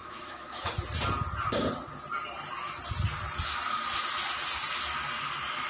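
Kitchen work at a gas stove: a sharp metallic clank of cookware about one and a half seconds in, then a steady watery hiss.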